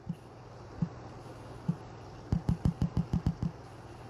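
Fingers tapping on a phone screen, picked up by the phone's microphone: three single taps about a second apart, then a quick run of about nine taps just past halfway. A low steady hum runs underneath.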